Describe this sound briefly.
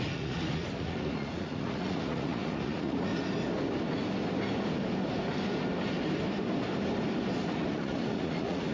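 Local passenger train running, heard from aboard: a steady rumble and rattle of the coach, with wheels clicking over the rail joints.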